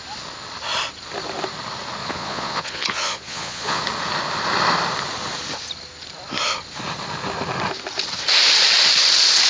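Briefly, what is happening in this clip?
A man blowing hard, puff after puff, into a smouldering coconut-fibre tinder bundle to fan an ember into flame.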